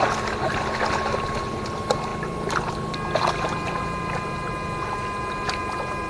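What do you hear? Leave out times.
Electric fishing shocker whining steadily at a high pitch while the current runs through the water.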